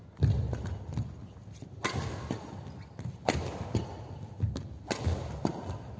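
A badminton rally: sharp racket hits on the shuttlecock, the loudest about a second and a half apart, each ringing on in the echo of a large sports hall. Lighter thuds of the players' footwork on the court fall between the hits.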